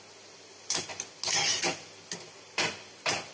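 A wire-mesh skimmer clicking and scraping against a steel wok six or seven times, with one longer scrape in the middle, as deep-frying momos are turned over in hot oil. Under it the oil sizzles steadily.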